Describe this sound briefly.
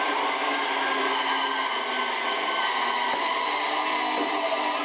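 JR Kyushu 815 series electric train approaching and pulling in alongside the platform.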